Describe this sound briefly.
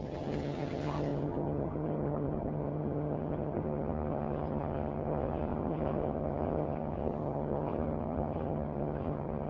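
Water sloshing and wind rushing over a waterproof action camera riding at the water's surface.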